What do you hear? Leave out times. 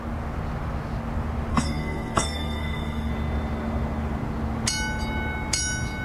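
A vintage interurban electric streetcar standing with a low steady hum.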